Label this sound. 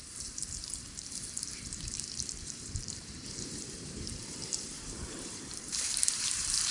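frying oil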